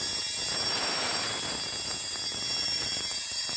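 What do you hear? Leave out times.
Electric paint spray gun spraying red oxide primer.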